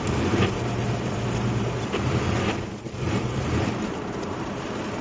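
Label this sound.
car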